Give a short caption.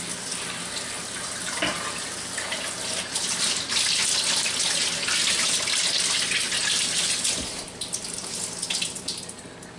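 Kitchen sink tap running while hands are washed under it, water splashing.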